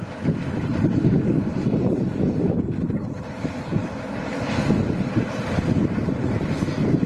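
Case International Axial-Flow 1660 combine harvester working under load in barley: its diesel engine and threshing machinery give a steady heavy drone that grows louder over the second half.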